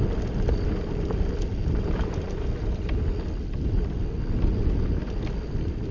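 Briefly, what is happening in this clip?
Wind rushing over the microphone and the rumble of a mountain bike's tyres rolling fast down a dirt singletrack. Scattered small clicks and rattles from the bike run through it.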